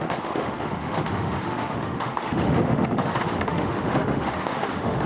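Many New Year's fireworks going off all around at once: a dense stream of crackles and bangs, with a louder low boom about two and a half seconds in.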